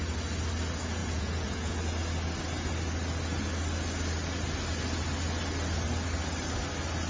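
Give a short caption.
Diesel engines of truck-mounted cranes running steadily under load while lifting an overturned drilling rig: a continuous low hum under a noisy hiss.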